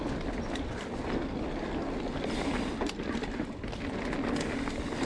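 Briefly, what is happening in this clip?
Mountain bike rolling fast down a dirt singletrack: steady tyre and riding noise, with frequent short rattles and knocks from the bike over bumps.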